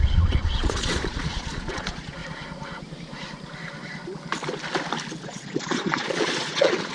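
Hooked black bass splashing and thrashing at the water's surface as it is reeled in toward a kayak, with scattered knocks and clicks.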